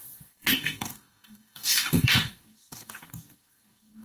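Small plastic toy figures being handled and tapped on a wooden floor: a few sharp clicks and taps, the loudest and longest about one and a half seconds in.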